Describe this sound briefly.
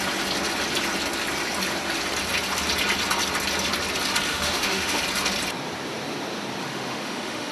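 Tea seed oil pouring in a stream into a metal tank, a dense splashing rush over a steady machine hum.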